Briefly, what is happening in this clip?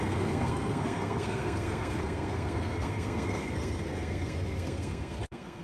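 GVB CAF Urbos 100 low-floor tram running on street track.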